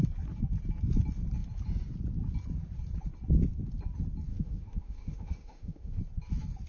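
Livestock close by, probably the sheep flock, with irregular low scuffling, shuffling and knocking.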